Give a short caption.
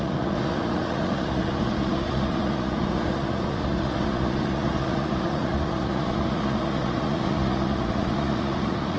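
Kubota DR6130SX combine harvester's diesel engine and machinery running steadily while the combine stands still, with a constant hum-like tone over a low rumble.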